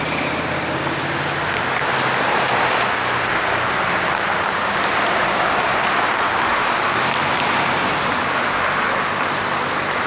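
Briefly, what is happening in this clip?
Road traffic passing over a town bridge: car engines and tyres rising and fading as vehicles go by, over a steady wash of background noise.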